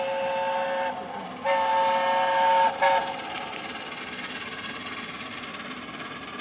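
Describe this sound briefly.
Steam locomotive sounding its whistle in two blasts, each a chord of several steady notes.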